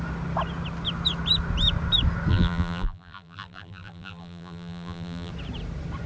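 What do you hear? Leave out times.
Muscovy ducklings peeping in rapid, high chirps over a steady low rumble.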